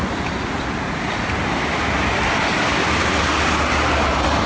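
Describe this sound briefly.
Street traffic noise.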